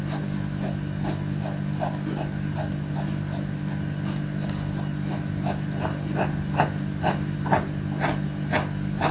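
Pen scratching on paper in short repeated strokes, about two to three a second, growing louder and longer in the last few seconds, over a steady low hum.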